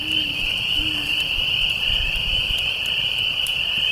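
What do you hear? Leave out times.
Night insect chorus.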